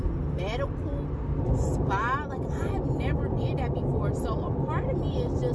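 A woman's voice speaking and exclaiming in short bursts, some rising sharply in pitch, over the steady low rumble of a car's road noise heard from inside the cabin.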